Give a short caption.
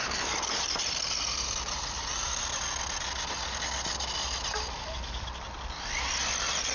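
Tamiya Holiday Buggy radio-controlled car's electric motor and gears whining as it drives on hard snow.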